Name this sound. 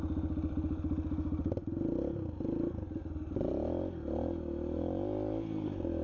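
dirt bike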